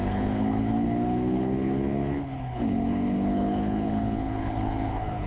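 Honda Grom's small single-cylinder four-stroke engine accelerating, its pitch rising until an upshift a little under two and a half seconds in, then rising again and levelling off at a steady cruise, over wind rush.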